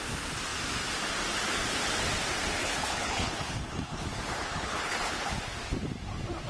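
Ocean surf washing on a beach, its hiss swelling and falling away about three and a half and five and a half seconds in, with wind buffeting the microphone.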